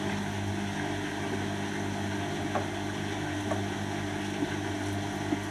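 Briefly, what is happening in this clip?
Beko WTB741R2A washing machine draining.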